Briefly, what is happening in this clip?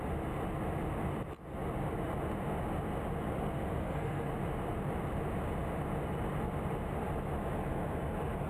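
Steady, loud rail-yard noise of diesel locomotives and a small yellow track vehicle running around a locomotive shop turntable.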